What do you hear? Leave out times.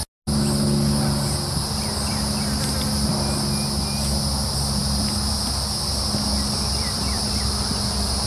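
Steady chorus of insects, a continuous high-pitched buzz, over a low steady hum.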